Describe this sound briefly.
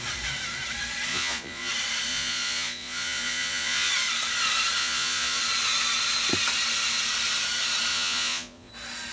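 Small electric motors and plastic gearing of a motorised Lego Technic skid steer and truck whirring, stopping and starting several times with short pauses between spells.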